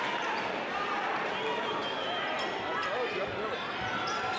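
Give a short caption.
Live game sound in a basketball gym: a basketball dribbling on the hardwood court over steady crowd chatter.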